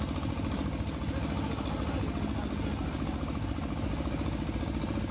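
Tractor engine running steadily with a fast, even beat while it pulls a loaded passenger trailer along a dirt road, heard from the trailer behind it.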